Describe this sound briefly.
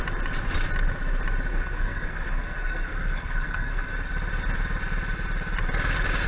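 Ken-Bar Streaker go kart's ex-dirt-track racing engine running hard at speed, heard on board.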